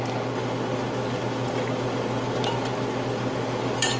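A steady low hum with an even hiss, with no distinct knocks or clinks.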